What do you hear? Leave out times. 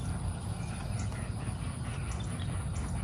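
Steady low rumble of wind on the microphone with faint outdoor background, and no distinct event standing out.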